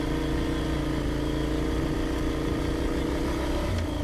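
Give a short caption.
Big adventure motorcycle engine running steadily while riding, with rushing wind noise on the microphone.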